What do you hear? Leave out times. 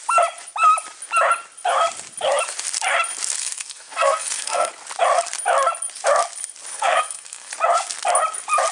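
Beagle hound baying on a rabbit chase.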